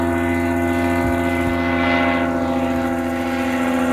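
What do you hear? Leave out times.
Paramotor trike's engine and propeller droning steadily at one pitch.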